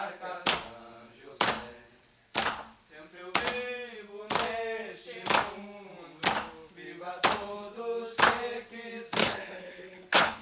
Mapia- Amazonas, Brazilië - batisao: hammering the vine
batisao: hammering the vine
Região Norte, Brasil, 9 July 1996, 08:04